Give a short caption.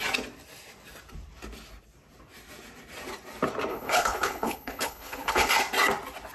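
Kraft cardboard tumbler box being pulled open and unfolded by hand. Irregular crackling and tearing as the glued flaps part, with rubbing and sliding of the board.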